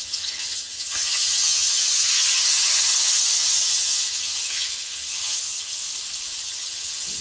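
Beef roast searing in hot oil and butter in a skillet, sizzling steadily. The sizzle swells louder about a second in, while the roast is turned over with a fork onto its unseared side.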